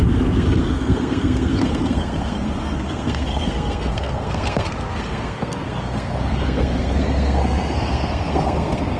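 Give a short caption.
Traffic and riding noise from an electric bike moving through city streets: a steady rumble of wind on the microphone mixed with passing vehicles.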